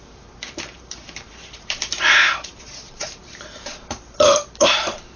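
A woman burping after gulping cola: one longer burp about two seconds in, then two short, loud burps close together near the end.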